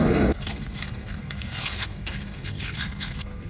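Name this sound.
sandpaper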